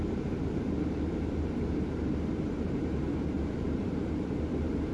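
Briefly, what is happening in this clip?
Steady low rumble of a double-decker bus's engine and road noise, heard from inside the upper deck.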